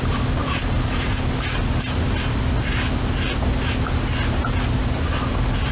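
Supply SE single-edge safety razor scraping through lathered stubble on the cheek in short repeated strokes, about two or three a second; faint, and not very noisy.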